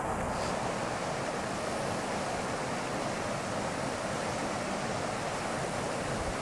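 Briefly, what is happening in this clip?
Mountain creek water rushing over rocks and shallow rapids, a steady, even rush.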